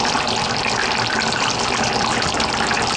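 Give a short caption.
Tomato-based sauce with whole boiled eggs simmering in a deep frying pan, a steady hiss with many small bubbling pops. It is cooking down so that the liquid reduces and the fat rises to the top.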